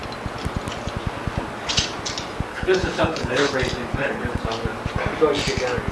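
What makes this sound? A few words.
speech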